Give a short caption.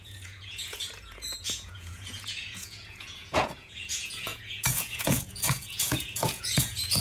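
Small songbirds chirping and tweeting in the background.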